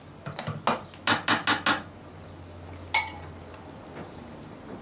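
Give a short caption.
Aluminium cooking pot on a gas burner.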